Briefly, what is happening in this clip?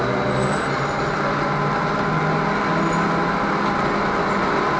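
Steady drone of a moving car heard from inside.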